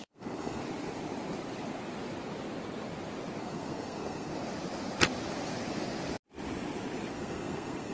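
Muddy floodwater of a wadi in spate (Oued Ferkla) rushing over its gravel bed: a steady rushing noise. It cuts out twice for a fraction of a second, and there is one sharp click a little past halfway.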